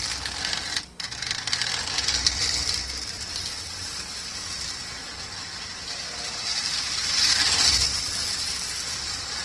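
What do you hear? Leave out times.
Marx Commodore Vanderbilt toy locomotive running laps on tin-plate track, its motor and gears whirring and its wheels clattering.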